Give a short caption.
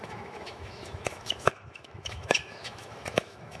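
Pickleball rally: sharp pops of paddles hitting the hollow plastic ball, with the ball's bounces on the hard court in between.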